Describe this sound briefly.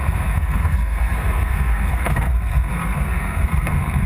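The 1994 Chevrolet Camaro's rebuilt 3.4-litre V6 running steadily as the car drives slowly, heard from a camera mounted on the outside of the car.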